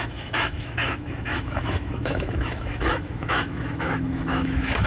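Border collie panting fast, about two to three breaths a second, while holding a stick in its mouth, with a sharp click near the end.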